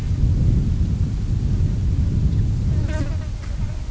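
Flies buzzing close to the microphone: a low, wavering buzz throughout. A brief higher-pitched sound comes about three seconds in.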